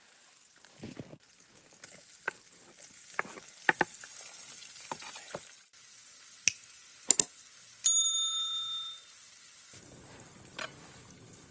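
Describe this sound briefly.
Food sizzling in a pot over an open fire, with sharp clicks and crackles throughout.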